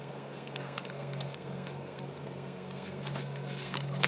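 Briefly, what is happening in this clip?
Tarot cards being shuffled and handled: scattered light snaps and taps of card stock, some closely bunched, over a steady low hum.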